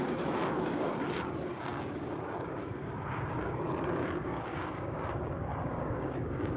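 Steady, loud jet engine noise from a Blue Angels F/A-18 jet flying past.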